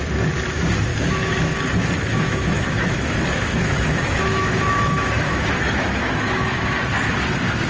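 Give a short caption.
Class 52 two-cylinder 2-10-0 steam locomotive starting away from a stand, heard from the cab.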